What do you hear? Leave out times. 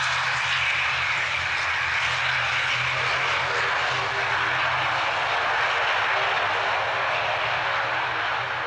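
ATR-72's twin turboprop engines running: a steady low propeller drone under a broad engine hiss, holding an even level throughout.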